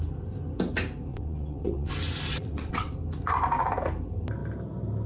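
Bathroom sink mixer tap worked by hand, with a short rush of water about one and a half seconds in. Then small clicks and rubbing as an electric toothbrush and toothpaste tube are handled, over a steady low hum.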